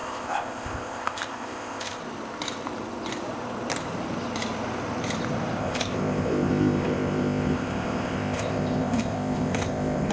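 Footsteps of the person filming, a short crisp step about every two-thirds of a second while walking along a village path. A low rumble grows steadily louder through the second half.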